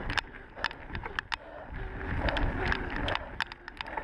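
Mondraker mountain bike riding fast down a gravel forest trail: tyres running over loose stones, with frequent sharp clicks and rattles as the bike goes over bumps, and wind on the microphone.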